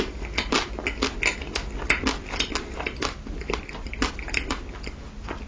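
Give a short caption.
Close-miked biting and chewing of a white-chocolate-coated Magnum ice cream bar: the thin chocolate shell cracks and crunches in many sharp clicks, one after another, with chewing in between.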